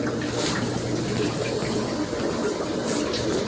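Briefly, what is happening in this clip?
Steady running and trickling water from aquarium filtration, with a faint steady hum under it.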